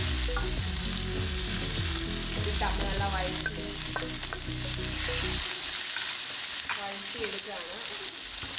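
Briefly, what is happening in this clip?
Sliced onions, dals and dried red chillies sizzling in hot coconut oil in a nonstick wok, stirred with a wooden spatula that scrapes and knocks against the pan.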